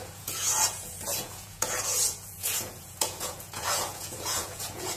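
Metal spoon stirring and scraping a thick tomato-and-chilli pickle paste in a steel kadai, in repeated strokes about two a second.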